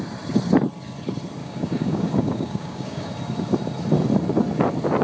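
Wind buffeting the microphone in uneven gusts, harder near the end, over the low rumble of a distant freight train's GE ES44AC and ES44C4 diesel locomotives.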